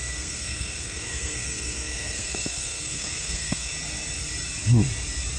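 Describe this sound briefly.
Blade CX Scout micro RC helicopter hovering, its electric motors and rotors giving a steady high whine.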